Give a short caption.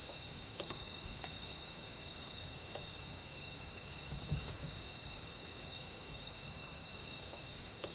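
Night-time forest insect chorus: crickets trilling in one steady high-pitched drone.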